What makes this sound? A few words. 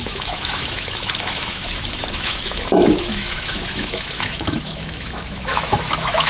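running water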